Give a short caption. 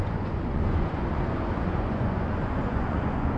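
Steady outdoor street ambience: an even rumble and hiss of road traffic and moving air.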